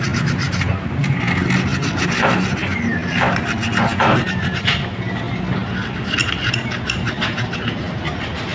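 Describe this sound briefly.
A paintbrush dipped in petrol scrubbing a grimy carburetor part, a fast run of short back-and-forth brushing strokes working off caked dirt.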